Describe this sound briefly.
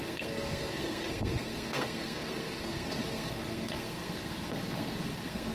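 Hung Tuan automatic agarbatti making machine running with a steady mechanical hum, on trial while its pressure is being turned down. Several sharp clicks and knocks come over the hum.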